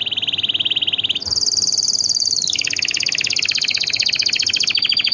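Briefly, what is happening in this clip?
Domestic canary singing: long, fast rolling trills and runs of rapidly repeated high notes, broken by a few short pauses.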